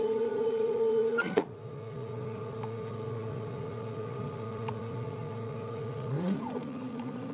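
Stepper motors of a CNC-converted milling machine whining as the axes drive a marker along the programmed toolpath in a dry run, with no cutting. The pitch holds steady, drops abruptly with a click about one and a half seconds in, and glides back up near the end as the axis speed changes. Underneath runs the steady noise of the driver box's cooling fan, which is pretty loud.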